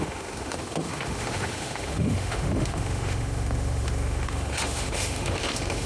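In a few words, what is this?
diesel engine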